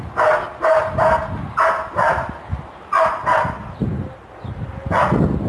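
Dog barking in quick pairs, about one pair a second, with a short pause partway through.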